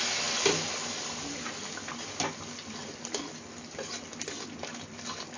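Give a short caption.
Metal spoon stirring and mashing pav bhaji in a metal kadhai, scraping and tapping against the pan over the sizzle of the hot, freshly thinned mixture.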